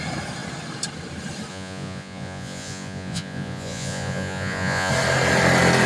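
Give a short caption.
Traffic passing on a road.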